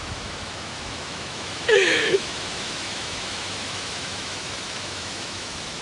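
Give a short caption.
Steady fizzing hiss of Diet Coke foaming up with Mentos in a bottle.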